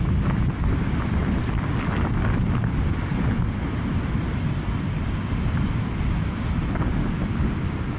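Strong wind buffeting the microphone, a steady low rumble over the rush and hiss of surf breaking and washing up a sandy beach.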